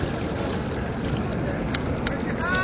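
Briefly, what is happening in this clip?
Wind buffeting the microphone over steady outdoor background noise.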